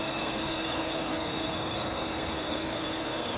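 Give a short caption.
A cricket chirping.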